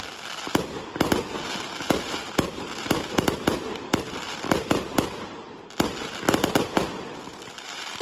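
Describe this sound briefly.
Fireworks display.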